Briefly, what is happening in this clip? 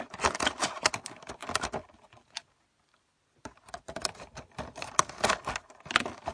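A cardboard toy box with a clear plastic window being handled and opened: irregular crinkling, clicking and scraping of plastic and cardboard.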